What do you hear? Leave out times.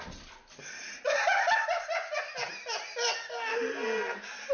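A man's uncontrollable belly laugh.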